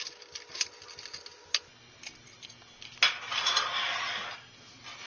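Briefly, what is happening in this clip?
Small metal clicks and clinks of a screwdriver and loose screws as a metal side rail is unscrewed from a CD changer's drawer and set down.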